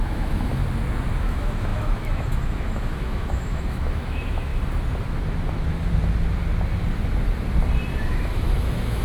Traffic Sound, Follow the footsteps of sound
Shilin District, Taipei City, Taiwan, 3 May 2014